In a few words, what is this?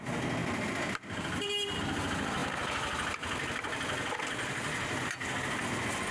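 vehicle horn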